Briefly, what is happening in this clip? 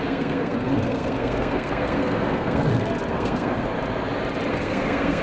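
Steady road noise inside a car cruising at freeway speed: an even rumble of tyres and engine with a faint steady hum.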